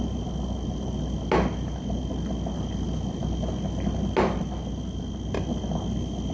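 Kitchen knife cutting through a block of jelly and knocking on a wooden cutting board: two sharp knocks a few seconds apart, then a fainter one, over a faint steady hum.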